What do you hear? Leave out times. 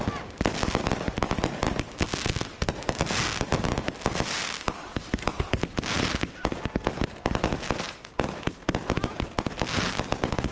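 Aerial fireworks launching close by and bursting overhead in a dense, unbroken barrage of loud bangs and pops.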